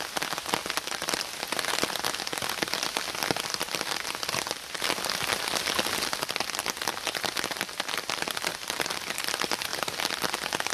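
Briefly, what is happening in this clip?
Steady rain shower falling in woodland, many individual drops striking leaves and the wet ground.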